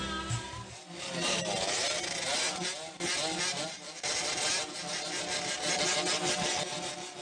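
Small two-stroke motorcycle engine revving up and down several times with throttle blips, its exhaust note rising and falling.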